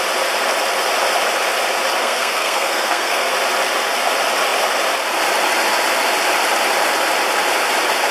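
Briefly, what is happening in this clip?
Steady rush of flowing river water, an even hiss without breaks.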